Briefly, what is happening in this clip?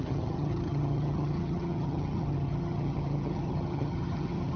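Single-cylinder four-stroke sport quad (ATV) engine running under way on a trail.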